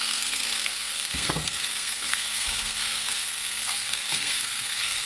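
Spinach, onion and tomato sizzling in a nonstick frying pan while a wooden spatula stirs them, with a single dull knock about one and a half seconds in.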